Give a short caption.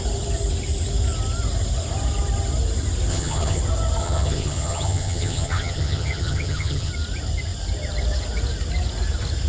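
Evening wetland ambience: insects keep up a steady high drone, with scattered short wavy bird calls over it and a low rumble of wind on the microphone.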